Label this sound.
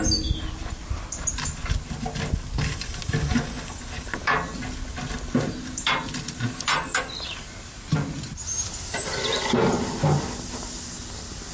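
water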